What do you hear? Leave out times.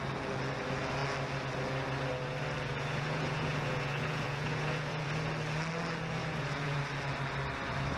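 Yuneec Typhoon G drone's propellers and motors running, heard from close on board: a steady, loud hum whose several pitches waver up and down as the motors adjust their speed.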